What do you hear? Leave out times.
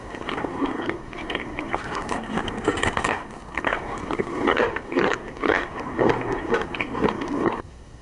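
Close-miked eating.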